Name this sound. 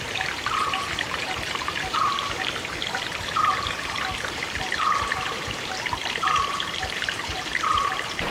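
bird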